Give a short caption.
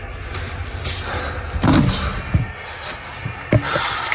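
Three sharp knocks at uneven intervals, over a low background of handling noise.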